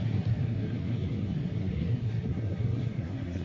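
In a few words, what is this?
freight train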